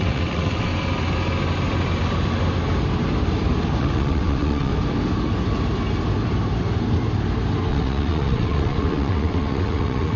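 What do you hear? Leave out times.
Motor vehicle engine running steadily with road noise, a continuous low rumble with faint tones that drift slowly in pitch.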